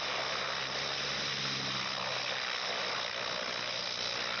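Piper Super Cub's engine running steadily on the ground with its propeller turning, freshly repaired after a crash broke its propeller and landing gear.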